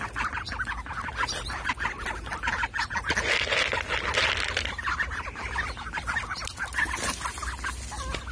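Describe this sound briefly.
A hen duck and her ducklings foraging through dry grass.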